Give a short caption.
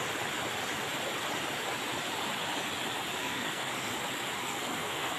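Shallow, rocky mountain stream rushing and splashing over boulders and stones: a steady, even rush of running water.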